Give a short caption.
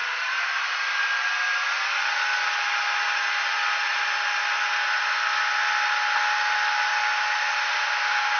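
Forklift hydraulic pump whining under load as the roll clamp attachment rotates.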